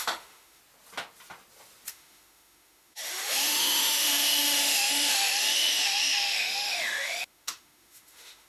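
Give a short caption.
Cordless drill boring into a wooden shed wall.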